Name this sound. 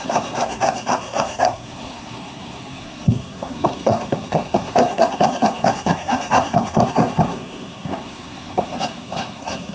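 scrubbing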